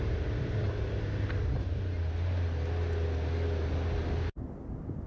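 Toyota Land Cruiser HJ75's diesel engine pulling the vehicle slowly along a soft sand track, a steady drone whose pitch drops about two seconds in. It cuts off abruptly near the end and gives way to quieter wind noise on the microphone.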